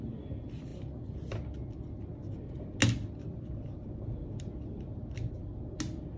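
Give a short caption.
Small clicks and light knocks of a Tokyo Marui M4A1 MWS gas blowback rifle's metal receiver parts being handled and opened.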